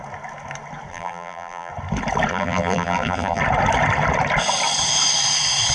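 Scuba diver's exhaled breath bubbling and gurgling out of the regulator underwater, starting about two seconds in; a higher hiss joins near the end and stops suddenly.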